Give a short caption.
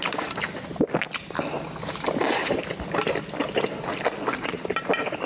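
Mukbang eating sounds: wet slurping and chewing of a soft tofu-and-egg dish with minced meat, with chopsticks clicking and clinking against a stainless-steel bowl.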